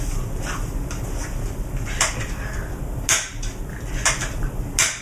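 A few sharp plastic clicks and handling noise from a Nerf Zombiestrike Doublestrike toy blaster being worked in the hands, the two loudest clicks about three and five seconds in, over a steady low hum.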